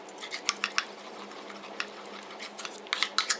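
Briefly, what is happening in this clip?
Metal spoon stirring thick besan batter in a ceramic bowl, clicking and scraping against the bowl in quick, irregular strokes.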